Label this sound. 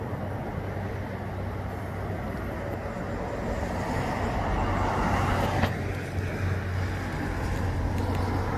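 wind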